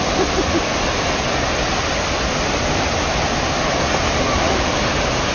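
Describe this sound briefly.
Waterfall rushing steadily: a continuous, even noise of falling water.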